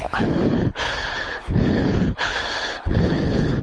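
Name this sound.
breathing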